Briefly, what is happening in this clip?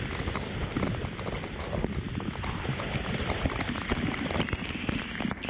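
Waterfall: falling water rushing and splashing in a steady loud hiss, full of small splash ticks.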